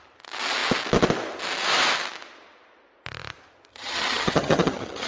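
A 25 mm firework compound cake (Albert Feuerwerk 'Push it to the Limit') firing two volleys about three and a half seconds apart. Each volley is a short rattle of launches, then a cluster of sharp cracks and a long hissing crackle as the gold stars burst.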